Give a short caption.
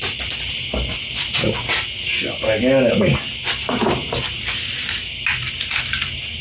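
Marlin 1894C lever-action rifle being cycled by hand with factory .38 cartridges in the tube magazine: a scattered series of metallic clicks and clacks from the lever, bolt and carrier.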